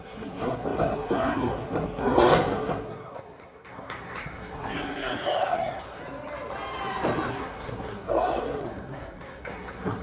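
A wrestler's body hitting the ring mat with a loud thud about two and a half seconds in, over spectators shouting; a couple of lighter knocks follow later.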